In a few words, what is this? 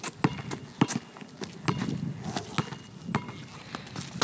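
basketball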